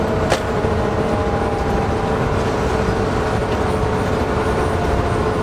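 Sutphen fire engine under way, heard from inside its cab: steady engine and road noise with a steady hum, and one sharp click about half a second in.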